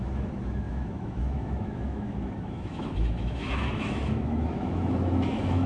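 Hino 500 heavy truck's diesel engine running under load. Its note firms into a steadier, stronger hum from about five seconds in, and a brief hiss comes around four seconds in.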